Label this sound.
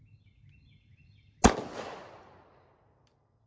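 pistol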